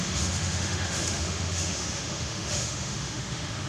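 Steady low rumble of outdoor background noise, with a few faint, brief crackles over it.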